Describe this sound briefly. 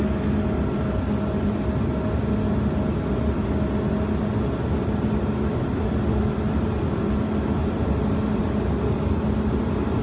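Steady cabin noise inside a Bombardier CRJ-200 climbing after takeoff: the drone of its rear-mounted General Electric CF34 turbofans mixed with rushing air.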